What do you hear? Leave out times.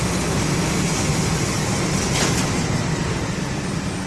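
Four-cylinder inline MWM 4.12 TCE diesel (150 hp) of an Agrale MA 8.5 bus running with a steady low drone. There are a few hisses of compressed air from the bus.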